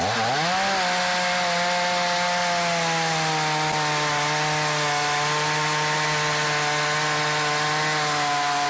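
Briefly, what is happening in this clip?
Two-stroke NAC chainsaw revving up and running at a steady high speed while cutting through logs.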